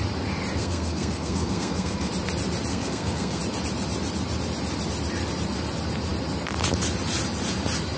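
Colored pencil rubbing on a paper colouring-book page, shading in an area, with a short cluster of sharp clicks about seven seconds in.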